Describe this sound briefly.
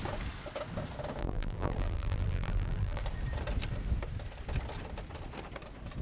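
Strong, gusty storm wind buffeting the microphone: a loud low rumble that swells and eases, with a few scattered clicks and rattles.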